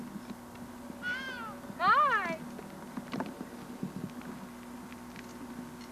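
Two short high-pitched vocal calls, each rising then falling in pitch, the second louder, over a steady low hum.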